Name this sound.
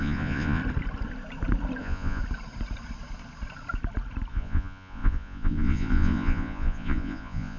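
scuba bubbles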